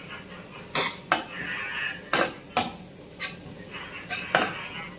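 Metal spatula scraping and knocking against a wok while stir-frying, with several sharp strokes at uneven intervals.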